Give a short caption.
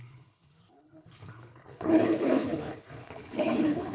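Big cats fighting: low growling.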